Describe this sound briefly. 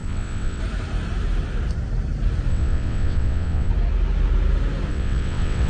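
Road traffic passing close by on a town street.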